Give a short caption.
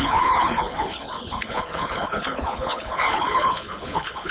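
Chicken clucking.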